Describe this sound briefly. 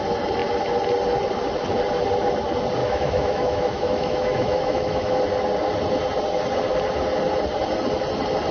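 Razor 750-watt electric bike's motor and drive whining under way.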